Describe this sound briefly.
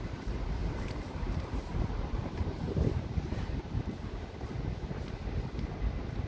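Wind buffeting the microphone: a low, fluctuating rumble.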